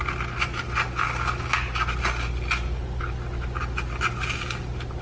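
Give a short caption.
Small kitchen knife cutting around the stem of a green bell pepper held in the hand: a run of irregular crisp clicks and scratches as the blade works through the flesh, over a steady low hum.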